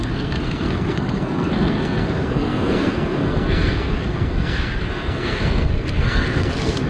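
Wind buffeting the microphone over the steady wash of sea surf on shoreline rocks.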